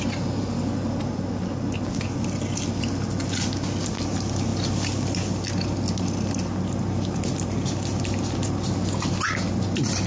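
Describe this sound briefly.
Cats chewing grass: many small wet clicks and crunches.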